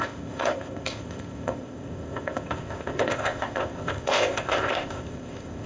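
Plastic dolls and a plastic toy car knocking and clicking together as the dolls are handled and lifted out: an irregular string of sharp clicks and taps, the loudest cluster about four seconds in.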